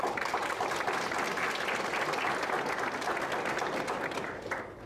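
Audience applauding, starting suddenly and fading out about five seconds later.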